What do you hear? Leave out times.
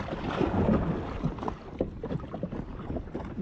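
Kayak paddling: paddle blades splashing in the water with irregular knocks, and wind on the microphone.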